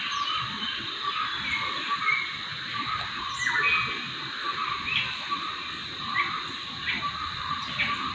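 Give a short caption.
Garden ambience: scattered short bird chirps over a steady high-pitched hiss.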